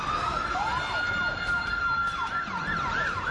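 Emergency vehicle sirens: one sweeps up in a slow wail, then switches to a fast yelp of about four cycles a second, over a steady high tone from another siren.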